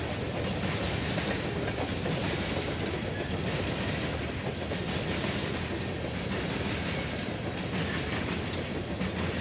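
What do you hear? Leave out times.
Empty coal train's open-top steel coal cars rolling past: a steady rumble and rattle, with the wheels clacking over the track in a regular rhythm.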